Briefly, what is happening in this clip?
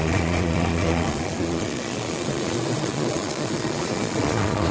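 Heavy diesel construction machinery running steadily with a low, droning engine hum.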